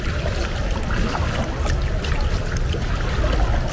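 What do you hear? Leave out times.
Kayak paddling: paddle blades dipping and water trickling and splashing in small irregular bursts, over a steady low rumble.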